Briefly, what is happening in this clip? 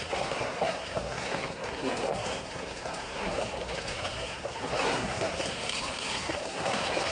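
African elephants wading and drinking at a waterhole: water sloshing and splashing unevenly, with a few louder splashes now and then.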